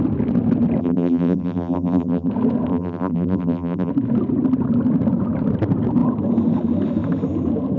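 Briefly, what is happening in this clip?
Muffled underwater noise picked up by a camera submerged in the sea: a steady low rush of moving water with faint clicks and crackles, and a few brief higher hisses.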